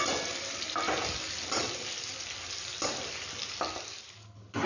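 Potato chunks sizzling in hot oil in a metal kadai, stirred with a metal spatula that clicks and scrapes against the pan about once a second. The sizzle fades and drops out briefly near the end, then returns.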